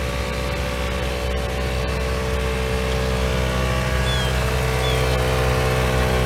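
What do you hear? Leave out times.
ARB CKMA-12 onboard air compressor running steadily, a constant motor hum, while it supplies air to a tire through the hose and inflator.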